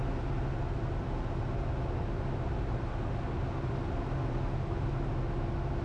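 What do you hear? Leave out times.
Cessna 172's piston engine and propeller running steadily at climb power, heard inside the cabin as a loud, even drone.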